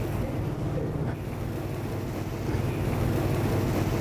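Steady drone of a commercial kitchen's ventilation, with a low hum under it.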